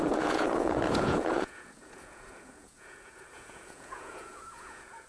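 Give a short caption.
Loud, rough rushing and crunching noise of the camera moving through snow behind a bike.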